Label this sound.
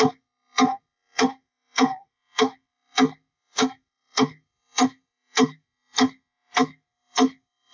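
metronome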